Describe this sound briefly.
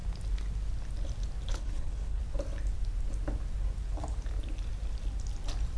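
Wooden chopsticks tossing rice noodles, herbs and fish cakes in a glass bowl: soft wet squishing with scattered light clicks against the glass, over a low steady hum.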